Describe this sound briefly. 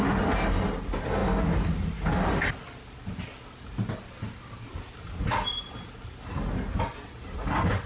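Scattered knocks and thumps of someone moving about a small bedroom, handling things near the bed.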